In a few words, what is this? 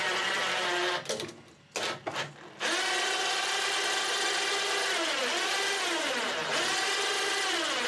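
outboard starter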